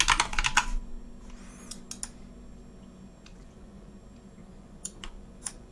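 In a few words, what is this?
computer keyboard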